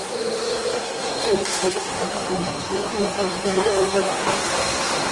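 Bissell upright bagless vacuum cleaner running steadily as it is pushed back and forth over a rug, its motor note wavering up and down with the strokes, with a few brief rattles as crushed food debris is sucked up.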